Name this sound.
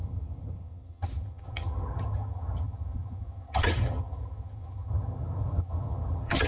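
airsoft revolver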